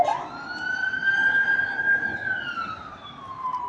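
Emergency vehicle siren wailing: the tone climbs sharply just after the start, holds high for about two seconds, then glides slowly down.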